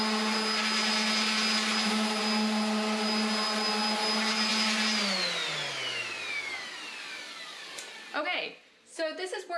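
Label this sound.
orbital sander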